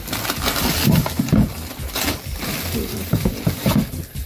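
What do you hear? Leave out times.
Thin plastic shopping bags rustling and crinkling as groceries are unpacked into a plastic storage bin, with scattered sharp knocks as packets and cans are set down in it.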